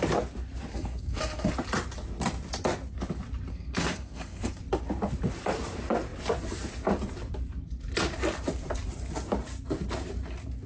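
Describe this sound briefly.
A cardboard shipping box being opened: packing tape slit with a small hand tool and ripped off, cardboard flaps scraping and bending. An irregular string of sharp clicks, scratches and tearing snaps.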